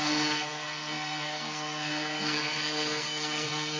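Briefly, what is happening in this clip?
Sainsmart 3018-PROVer desktop CNC router running an engraving job: a steady motor hum with short whines that shift in pitch as the axes move.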